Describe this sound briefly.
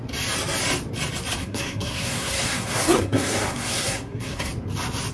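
Hand scrubbing stripped wood: first a pad rubbed steadily over a drawer's bare interior.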